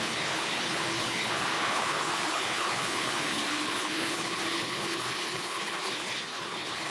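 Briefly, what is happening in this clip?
Model railway train running on sectional track, a steady whirr and rattle of the motor and wheels over the rails.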